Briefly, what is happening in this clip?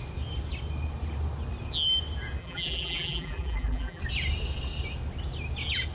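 Songbirds chirping and calling, many short calls scattered throughout with a few louder ones, over a low steady rumble.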